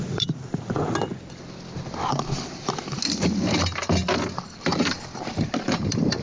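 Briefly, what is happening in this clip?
Anchor chain and stainless bow fittings clinking and rattling as the chain is handled by hand at the bow roller: a scatter of sharp, irregular metallic clinks.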